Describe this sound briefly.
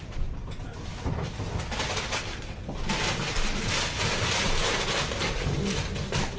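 A large sheet of brown paper rustling and crinkling as it is handled and unfolded, in uneven waves.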